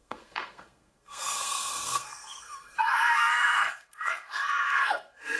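Cardboard phone packaging being opened: a couple of light taps, then the box sleeve or lid sliding off with a rustling hiss. From about two and a half seconds in, a man's loud, excited, wordless high-pitched vocalizing, in several bursts.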